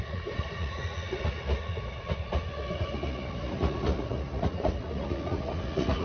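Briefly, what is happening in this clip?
LNER Azuma train rolling past close by, its wheels clicking and clattering over rail joints and points over a steady low rumble.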